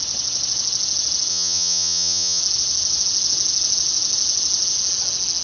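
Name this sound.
insects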